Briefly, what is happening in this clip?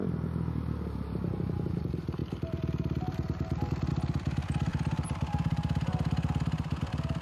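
Dirt bike engine running with a fast, even firing pulse.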